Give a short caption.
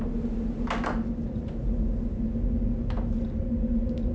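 A steady low hum, with a few brief rustles of bedsheets as a person shifts and sits up in bed.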